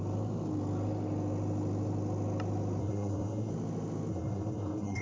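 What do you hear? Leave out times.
A heavy-machine engine running steadily: a low, even drone with small shifts in pitch and no change in loudness.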